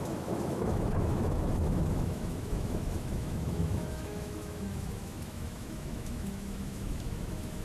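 Rolling thunder over steady rain: a low rumble swells about half a second in, then slowly fades, while the rain hiss carries on.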